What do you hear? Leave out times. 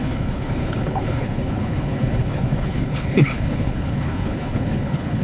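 Steady low rumble of a car running at a crawl, heard from inside the cabin.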